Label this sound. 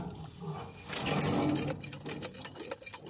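diesel engine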